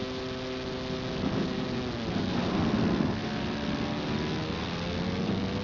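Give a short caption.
Brushless outrunner motor and 13x4 propeller of an RC foam aerobatic plane, heard from the onboard camera as a steady whine.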